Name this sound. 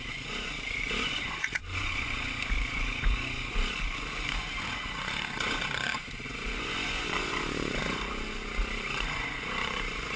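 motorcycle engine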